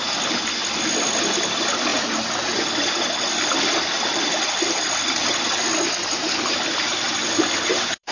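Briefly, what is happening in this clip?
Low, steady rush of flowing water in a channel, with faint steady high-pitched tones above it.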